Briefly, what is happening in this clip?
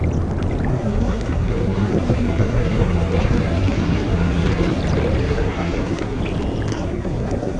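Water rushing and lapping along a moving kayak's plastic hull.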